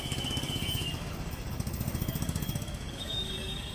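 A small engine running close by with a rapid, even low chugging, amid busy market-street noise; a thin high tone comes and goes over it.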